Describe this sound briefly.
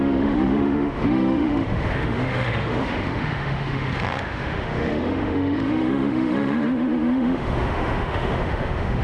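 Motocross bike engine racing, heard on board, its pitch climbing and dropping again and again as the throttle is opened and shut through corners and jumps, with rough rushing noise whenever it is off the throttle.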